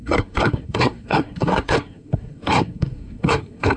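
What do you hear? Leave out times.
Kitchen knife chopping cherry tomatoes on a cutting board: a long run of quick, sharp knocks against the board.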